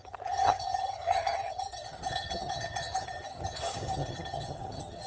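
Metal livestock bells clanking irregularly as the sheep flock moves. Many strokes overlap into a steady ringing jangle that grows loud within the first second.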